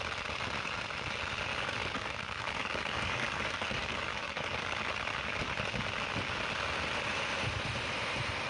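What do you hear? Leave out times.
Ground-level festival fireworks going off in a dense, unbroken barrage of bangs and crackling.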